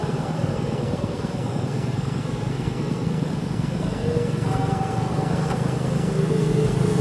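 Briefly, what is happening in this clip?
A motor vehicle engine running nearby.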